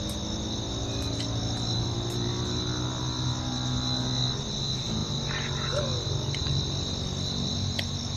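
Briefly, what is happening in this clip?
Steady high-pitched insect trilling from the surrounding vegetation, holding one even tone throughout. Scattered faint ticks run through it.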